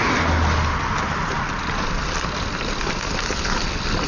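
Mountain bike riding over a rough, rooty forest trail: steady tyre and rolling noise with scattered knocks and rattles from the bike.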